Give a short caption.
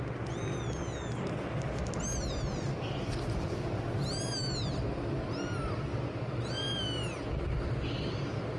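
Young kitten crying for its mother.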